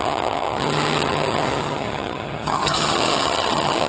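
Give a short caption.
A few sharp cracks of a racquetball struck by rackets and hitting the court walls.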